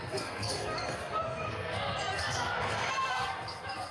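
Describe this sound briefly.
Basketball game sounds in a gym: a ball bouncing on the hardwood court in repeated sharp knocks, with voices of players and spectators calling out.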